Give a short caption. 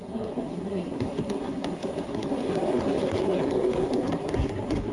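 O gauge model train running past on its track.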